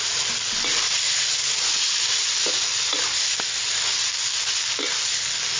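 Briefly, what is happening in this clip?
Mussels sizzling in a hot wok as they are stir-fried, a steady hiss broken by irregular knocks and scrapes of a wooden spatula against the wok.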